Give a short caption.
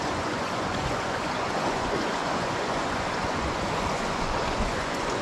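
Small river running steadily over a riffle: a constant rushing of water.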